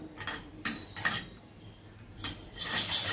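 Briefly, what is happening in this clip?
A utensil clinking and scraping in a small nonstick frying pan as green chillies are stirred while they fry.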